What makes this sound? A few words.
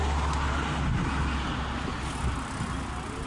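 road traffic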